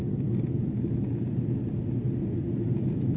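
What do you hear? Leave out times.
Steady low rumble of a jet airliner's cabin during the descent before landing: engine and airflow noise heard from a window seat over the wing, unchanging throughout.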